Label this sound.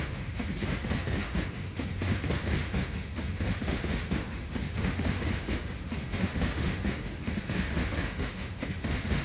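train wheels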